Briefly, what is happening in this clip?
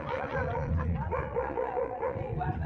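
A dog barking, a string of short barks one after another.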